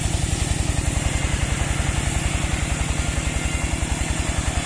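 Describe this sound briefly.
Engine of a portable bandsaw sawmill running steadily, with an even, fast low pulse and a constant high hiss.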